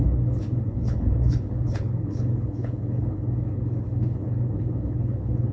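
Small screwdriver driving tiny screws into a laptop drive caddy: a run of light clicks about two a second that stops about two and a half seconds in, over a steady low hum.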